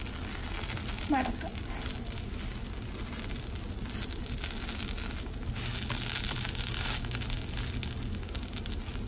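Dosa frying in a hot nonstick pan with a light sizzle and crackle, with soft scraping and pressing of a plastic spatula as the filled dosa is folded and pressed; the sizzle is a little brighter near the end.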